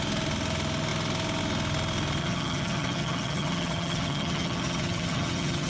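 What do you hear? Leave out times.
The small engine of a two-wheel hand tractor (power tiller) running steadily under load as it pulls through a muddy rice paddy.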